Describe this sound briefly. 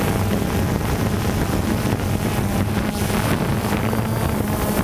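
Multirotor drone's electric motors and propellers buzzing steadily, heard from the camera mounted on the drone itself, with wind on the microphone.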